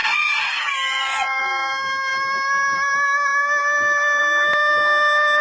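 Rooster crowing one unusually long crow: a ragged, harsh opening of about a second and a half, then a single steady held note that carries on without a break.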